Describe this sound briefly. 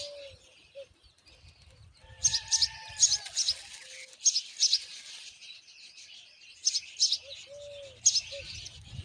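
Common myna nestlings begging for food as they are fed.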